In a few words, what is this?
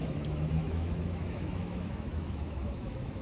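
traffic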